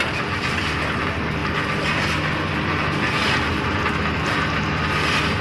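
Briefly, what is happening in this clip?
Screw-type oil expeller running steadily: a loud, constant low machine hum with scattered sharp clicks and cracks.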